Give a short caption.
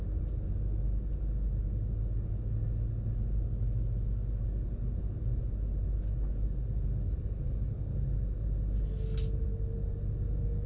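Cabin of an Avanti West Coast Class 390 Pendolino electric train pulling away from a station: a steady low rumble of the running gear.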